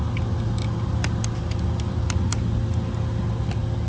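Steady low mechanical hum, like an idling engine, with a scattered run of sharp clicks and crackles as a plastic tobacco tray and bag are handled.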